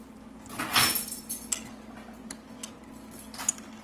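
Fine metal tweezers clicking and scraping against a smartphone's circuit board and flex-cable connectors: a few faint, light clicks, with a short scrape about a second in.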